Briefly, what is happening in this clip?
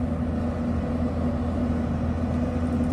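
Hyundai crawler excavator's diesel engine running steadily under work, with a few short knocks and clanks of the bucket and rock.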